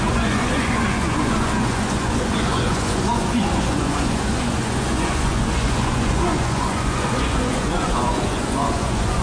Sonyachnyy Bulʹvar, Slavutych, Kyivska oblast, Ukrajina - Humming power line vs crashing cockchafers in the housing estate
Kyivska oblast, Ukraine